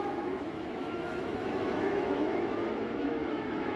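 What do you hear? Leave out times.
Non-wing micro sprint cars racing on a dirt oval, their motorcycle engines running at high revs together, the overlapping engine notes rising and falling as the cars go around the track.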